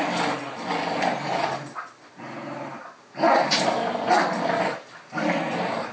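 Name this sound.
dog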